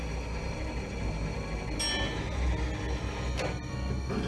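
A single ringing metallic clink about two seconds in, with a softer click later, from a metal gas-pump nozzle being handled against a car's grille. A low steady hum runs underneath.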